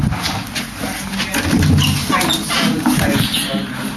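Indistinct low men's voices, muffled and broken up, mixed with rustling and knocks from a handheld camera being moved about.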